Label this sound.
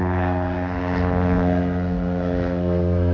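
light aircraft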